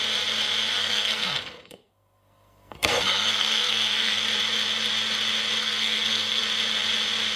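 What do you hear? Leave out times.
Personal bullet-style blender running, blending a watery cucumber, ginger and lemon drink in pulses.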